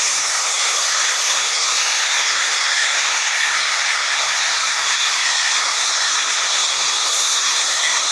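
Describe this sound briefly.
Sawmill band saw cutting lengthwise through a long mahogany log: a steady, loud, high-pitched rushing noise that holds even as the log feeds through the blade.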